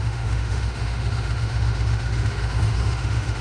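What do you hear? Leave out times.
Vintage Triumph twin motorcycle engine idling steadily at about 900 rpm, its top end freshly rebuilt with new head, valves, rings and pistons and fed by twin Amal Monobloc carburettors.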